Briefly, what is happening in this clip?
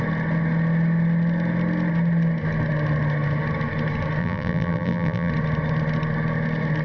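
Alfa Romeo 155 race car's engine heard from inside the cockpit, running hard around a circuit.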